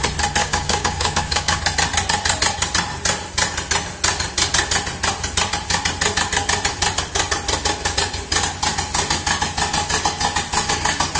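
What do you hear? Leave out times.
Renault 9/11 four-cylinder engine fitted with a modified performance camshaft, idling steadily through its twin tailpipes with a fast, even pulsing beat.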